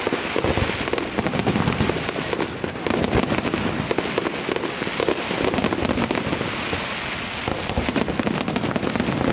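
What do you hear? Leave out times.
Fireworks display: a dense, continuous barrage of aerial shell bursts and crackle.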